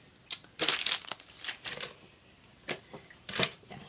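Handling noise: a few short crinkling rustles and taps, clustered about a second in, with single ones later.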